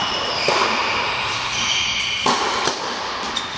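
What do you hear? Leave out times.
Tennis ball struck by rackets and bouncing during a rally.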